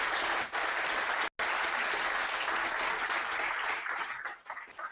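Audience applauding, the clapping thinning out from about four seconds in and dying away near the end, with a split-second dropout in the recording about one and a half seconds in.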